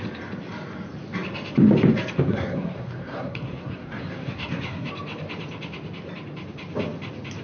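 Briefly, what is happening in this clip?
Maltese dog panting quickly.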